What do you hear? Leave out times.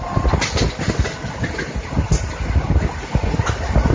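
Passenger train running.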